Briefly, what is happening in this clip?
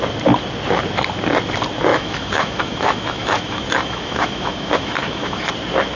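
Close-miked chewing of crunchy food, raw green chillies and fried piyaju fritters.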